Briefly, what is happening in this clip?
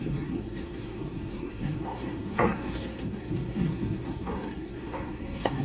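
Kitchen utensils knocking and clinking on a work surface.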